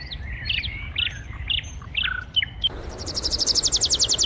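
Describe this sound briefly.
Songbirds chirping, with short rising calls and several rapid trills.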